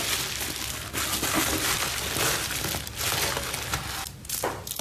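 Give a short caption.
Plastic bubble-wrap packaging crinkling and rustling as it is pulled open and off a parcel.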